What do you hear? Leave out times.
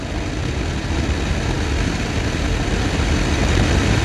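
Motorcycle under way.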